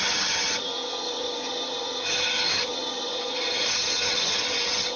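Bench grinder running with a steady motor hum, as a metal BMW throttle actuator shaft is pressed against its spinning stone wheel in three bursts of grinding hiss, the last the longest. The grinding takes off the lip at the top of the shaft.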